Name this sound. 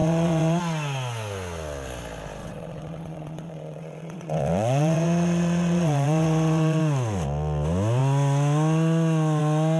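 chainsaw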